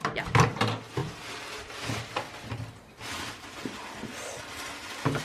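A plate and dishes knocking and clattering as food is put into a microwave, with clusters of sharp knocks near the start and again near the end.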